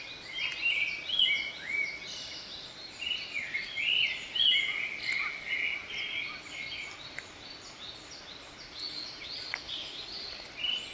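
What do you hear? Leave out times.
Grey-backed thrush nestlings begging: bouts of rapid, overlapping high chirps, four bursts with short pauses between them, faint overall.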